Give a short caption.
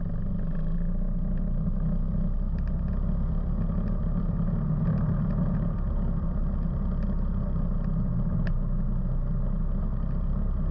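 ATV engines idling with a rapid ticking.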